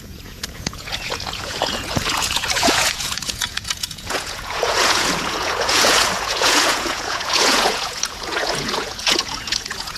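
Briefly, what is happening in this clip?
Wading steps sloshing through shallow lake water, coming in uneven surges.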